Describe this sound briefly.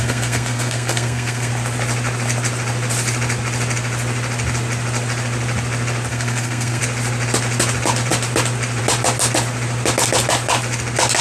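Fingers tapping on a handheld touchscreen tablet.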